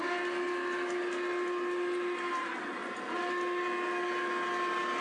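Steam whistle from the onboard Legacy sound system of a Lionel O-gauge C&O 4-8-4 Greenbrier locomotive, sounded in two long blasts with a short break about halfway through. A steady running noise of the model train on the track lies underneath.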